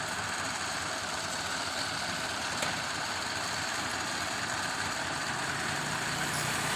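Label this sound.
truck engine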